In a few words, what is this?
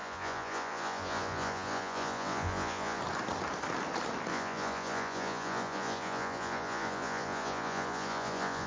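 applause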